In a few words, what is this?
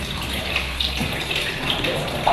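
road traffic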